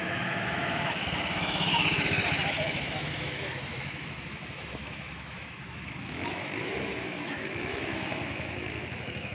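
A vehicle engine running steadily close by, with a person's voice speaking over it.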